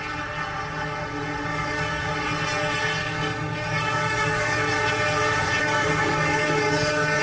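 A CC206 diesel-electric locomotive's horn blown in one long, unbroken blast: a steady multi-note chord that grows louder as the locomotive approaches.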